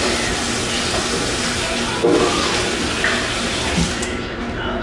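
Kitchen sink tap running as hands are washed under it, a steady rush of water that stops a little after four seconds in. A brief knock sounds about two seconds in.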